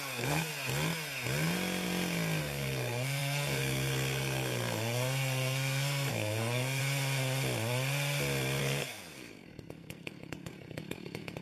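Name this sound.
chainsaw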